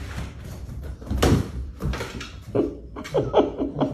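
Bulldog puppy scampering on a hard floor: a run of irregular thumps and scuffles, the loudest about one and a half seconds in. Near the end a person starts to laugh in short bursts.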